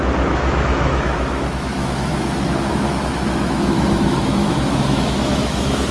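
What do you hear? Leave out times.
Wall-mounted packaged heat pump running in heat mode after a defrost, close up: a steady rush of fan air over a low compressor hum.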